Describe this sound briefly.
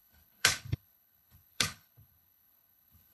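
Plastic screen bezel of an HP laptop lid being pressed home by hand, its clips snapping into place as a series of sharp clicks.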